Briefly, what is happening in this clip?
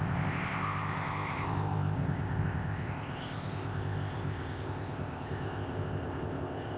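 Interstate highway traffic: a steady rush of cars and trucks passing.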